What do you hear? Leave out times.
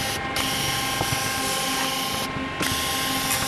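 TIG welding arc on laser-cut steel.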